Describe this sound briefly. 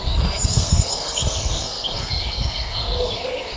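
Many songbirds singing together, a dense overlapping chorus of chirps and trills.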